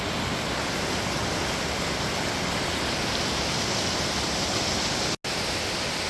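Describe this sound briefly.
Rocky mountain creek rushing over cascades below a waterfall: a steady, loud wash of falling water.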